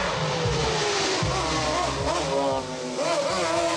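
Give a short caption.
Osella PA21 JRB sports prototype race car's engine revving hard, its pitch climbing and dropping sharply again and again through gear changes and corners.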